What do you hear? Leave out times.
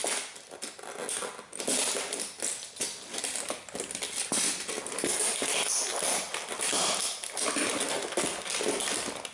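Dr. Martens Jadon platform boots stomping on and crushing a Bugatti model toy car.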